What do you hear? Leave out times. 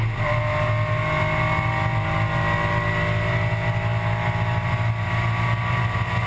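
In-car sound of an Alfa Romeo 156 GTA race car's 3.2-litre V6 engine at full throttle.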